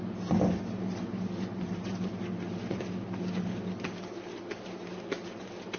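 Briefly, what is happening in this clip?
Hands handling a soft ball of risen yeast dough on a floured counter: faint taps and rustles.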